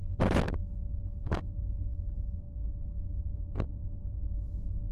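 Steady low rumble of a moving vehicle heard from inside, with a constant faint hum. Three sharp knocks cut through it: the loudest about half a second in, then one at about a second and a half and one near four seconds.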